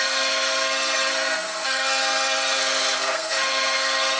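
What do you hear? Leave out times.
Vertical milling machine cutting a metal block with a small end mill.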